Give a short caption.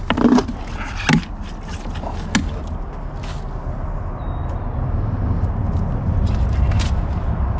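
A plastic bucket lid being pried off and the plastic bag inside pulled back: scattered clicks, scrapes and crinkling of plastic, over a steady low rumble.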